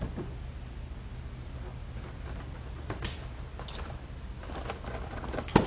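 Kittens playing on and around a cardboard box and a small toy wagon: light scattered taps and scrabbles of paws and bodies on cardboard, with one louder knock about five and a half seconds in as a kitten pounces onto the box. A steady low hum runs underneath.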